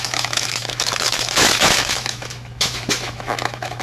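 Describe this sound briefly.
Cardboard and wrapping of a trading-card hanger box being torn and pulled open by hand.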